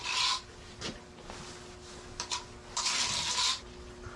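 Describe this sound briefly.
A thick, wet brown paste being scooped and pulled apart by hand. There are a few short, noisy scrapes.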